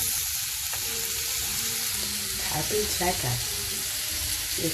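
Apple cubes frying in olive oil in a nonstick pan, a steady sizzle, while a silicone spatula stirs them.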